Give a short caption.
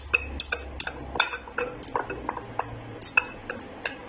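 Irregular small clinks, taps and scrapes of a spoon against a dish and a glass blender jug as soaked rice and its water are tipped into the jug.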